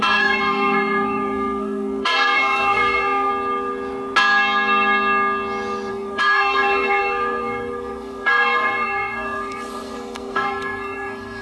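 Church bells ringing, one stroke about every two seconds. The strokes grow steadily weaker toward the end as the ringing dies away.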